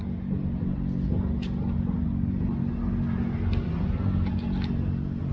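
Street traffic close by: car engines running with a steady low hum, and a few faint clicks.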